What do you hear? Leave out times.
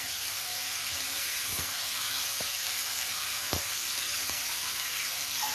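Steady splashing and bubbling of water from aquarium aeration and filters.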